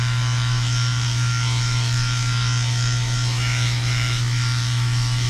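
Electric dog grooming clippers running with a steady low hum as they shave through a doodle's thick curly coat.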